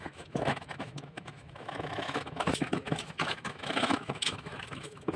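Utility knife blade slicing through packing tape on a cardboard box, with scratchy scraping, clicks and cardboard flaps being pulled open.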